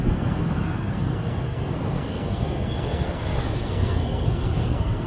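Steady low rumble of busy city street traffic, with vehicles passing continuously.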